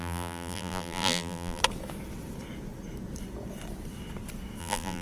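Multimeter test probes being handled against a temperature sensor's leads, giving a few sharp little clicks over a low steady hum.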